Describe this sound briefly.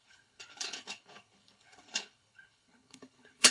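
Scattered clinks, knocks and scrapes of cookware and utensils being handled.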